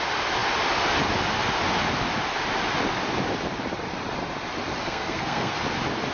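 Baltic Sea surf breaking steadily on a sandy beach, with wind buffeting the microphone.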